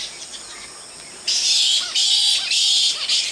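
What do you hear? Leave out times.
A roosting colony of flying foxes (large fruit bats) screeching and squabbling in harsh, high-pitched bursts. The calls come in three bouts.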